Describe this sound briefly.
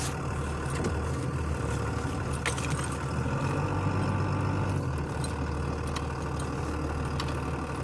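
A vehicle engine idling steadily, with a few light clicks and knocks now and then.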